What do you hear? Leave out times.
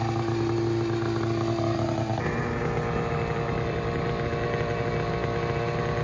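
Ski-Doo 600RS snowmobile's two-stroke engine idling steadily just after being pull-started.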